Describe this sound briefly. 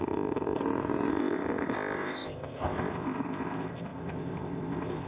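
Kwek-kwek (battered quail eggs) deep-frying in a wide pan of hot oil, a steady sizzle, over the low hum of a motor engine.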